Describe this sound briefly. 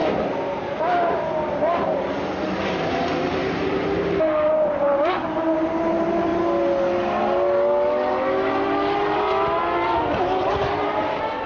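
Ferrari XX Programme track cars, a 599XX and an FXX K Evo, running their V12 engines hard at high revs. The engine note climbs and falls with gear changes, downshifts and cars passing, loud throughout.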